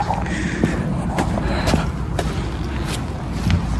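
Footsteps and light scuffs on a concrete slab: a scatter of short, irregular ticks over a low steady outdoor background.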